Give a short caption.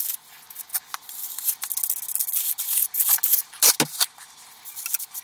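Steel Japanese plastering trowel scraping across wet lime putty render, pressing and smoothing it onto a wall.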